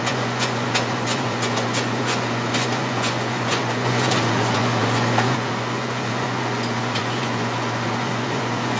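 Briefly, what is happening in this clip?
Hand screwdriver working screws into a wing bulkhead.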